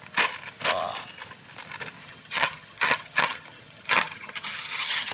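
Thin plastic bag crinkling in a string of short, sharp crackles as it is squeezed and shaken to empty it into a bowl.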